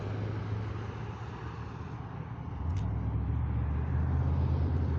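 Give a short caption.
Highway traffic going by: a steady rush of tyres and engines.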